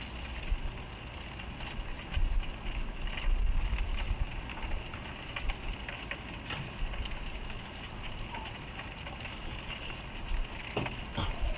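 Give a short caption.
Salmon fillet sizzling in butter in a foil pan on a barbecue grill, a steady hiss.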